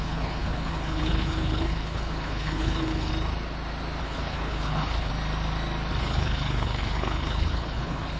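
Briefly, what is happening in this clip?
Mini skid steer's small engine running under heavy load as its hydraulics lift the tongue of a flatbed trailer and its tracks try to pull it.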